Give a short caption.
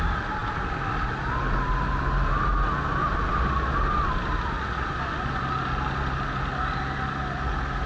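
Motorcycle engine running at low city speed under a steady rumble of wind and road noise, its pitch shifting a little as the rider changes speed.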